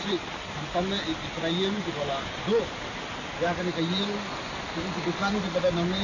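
A person talking over a steady background hiss.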